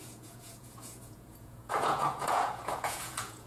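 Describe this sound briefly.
Kitchen handling sounds while chicken thighs are seasoned in a baking pan.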